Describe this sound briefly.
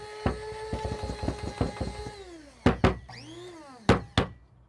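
Electric blade coffee grinder pulsed in about five bursts. The motor's whine rises as it spins up and falls away as it stops, with coffee rattling around the blade.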